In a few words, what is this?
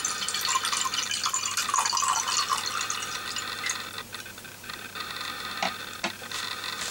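pouring water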